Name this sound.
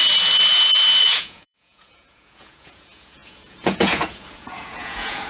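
power drill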